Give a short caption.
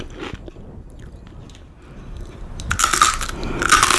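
Close-up crunchy chewing of a crisp baked cheese cracker set with kaki no tane rice crackers.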